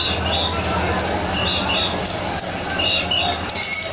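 Short, high whistle blasts in quick pairs, repeating about every second and a half in a regular rhythm, over the steady din of a large mikoshi procession crossing the bridge.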